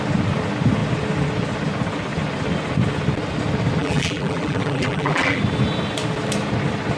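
Kitchen knife cutting around an avocado and being set down on a wooden cutting board: a few sharp clicks and knocks in the second half, the loudest about five seconds in, over a steady fan-like hum.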